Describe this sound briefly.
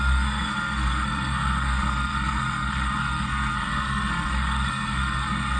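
Fadal VMC5020A vertical machining center running its spindle with flood coolant spraying, the tool turning in air without cutting.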